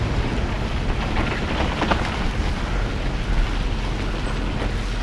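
Wind buffeting the microphone, a steady low rumble over a noisy hiss.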